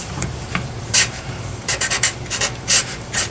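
Felt-tip Sharpie marker writing on paper: a run of short, faint, scratchy strokes as an equation is written out.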